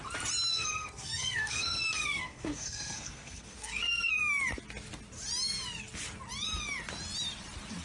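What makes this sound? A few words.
kitten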